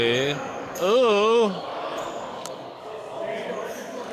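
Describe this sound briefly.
Basketball game on a hardwood gym court: the ball bounces and thuds on the floor with sneaker noise, echoing in the large hall.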